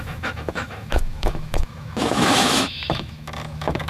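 A dog panting, with a few soft thumps about a second in.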